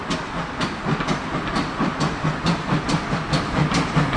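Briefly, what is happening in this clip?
GWR pannier tank locomotive 6412 pulling away with its auto train.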